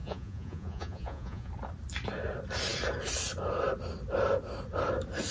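A woman puffing and sucking air through pursed lips against the burn of chili, in short faint breaths about two a second, starting about one and a half seconds in.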